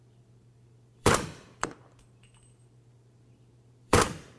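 Two rifle shots from a Faxon ARAK 21 fired from a bench rest, about three seconds apart, each ending in a short decaying echo. A smaller sharp click follows each shot about half a second later.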